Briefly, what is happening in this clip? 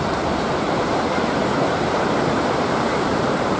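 Steady wind noise on the microphone outdoors: an even rushing with no distinct events.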